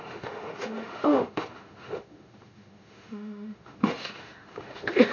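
Cardboard box and its packing being rustled and handled in irregular bursts of scraping and knocking, the loudest near the end.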